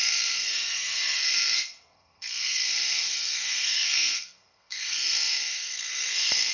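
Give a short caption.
Bench grinder wheel grinding the edge of a shovel blade to sharpen it.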